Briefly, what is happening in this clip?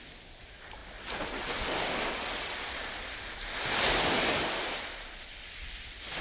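Sea surf washing onto a beach, a steady rush of breaking water that swells and fades several times.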